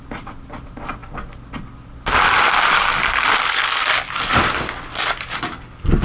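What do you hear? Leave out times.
Foil trading-card pack wrappers being crumpled and gathered up: scattered crinkles.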